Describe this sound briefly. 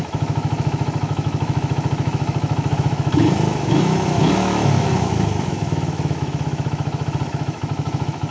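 Suzuki Raider 150's single-cylinder four-stroke engine running at idle.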